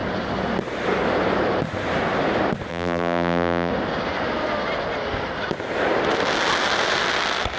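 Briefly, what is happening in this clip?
Aerial fireworks shells bursting overhead.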